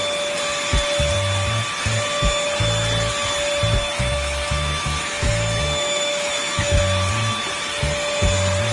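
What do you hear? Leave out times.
Cordless handheld stick vacuum cleaner running steadily with a high motor whine while its nozzle is worked over a cat's fur.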